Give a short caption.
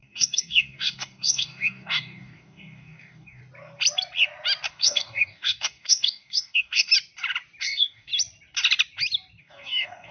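Long-tailed shrike (cendet) singing in full voice.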